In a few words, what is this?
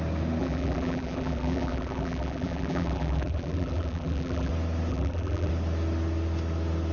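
aircraft engine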